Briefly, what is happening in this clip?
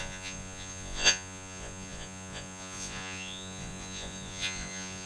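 Light metallic clinks and scraping as a steel rear drive sprocket is handled and worked onto a bicycle wheel hub among the spokes.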